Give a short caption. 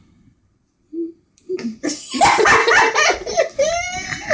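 A young child squealing and making high, wavering vocal noises.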